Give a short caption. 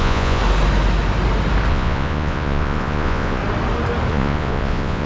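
Steady road traffic noise on a busy city street.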